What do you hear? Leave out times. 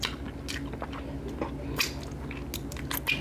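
Close-up eating sounds of a person chewing shrimp and Alfredo pasta.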